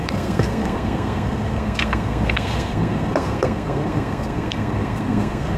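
Scattered sharp clicks and knocks, about nine of them at uneven intervals, the two loudest close together in the middle, over a steady background hum.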